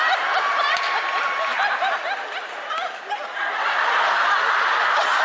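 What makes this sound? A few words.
crowd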